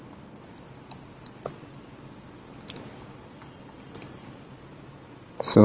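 A few faint, scattered computer keyboard keystrokes, about seven clicks spread unevenly over a few seconds.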